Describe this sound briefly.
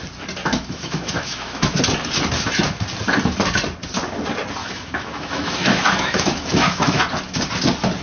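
Border collie puppies whimpering and yipping, with many short clicks and scrapes from the puppies scrambling about on the pen floor.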